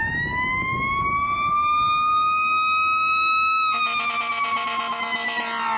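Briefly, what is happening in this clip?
Fire truck sirens wailing, their pitch rising and falling in long slow sweeps, as several fire trucks pass one after another.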